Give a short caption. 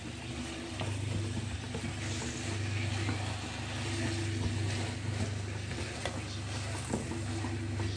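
Wooden spoon stirring greens and vegetables in an aluminium saucepan, with repeated knocks and scrapes against the pot and sizzling from the cooking food.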